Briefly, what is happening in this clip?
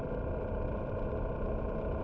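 Freshly overhauled motorcycle engine running steadily at cruising speed, heard from on the bike, first inside a road tunnel.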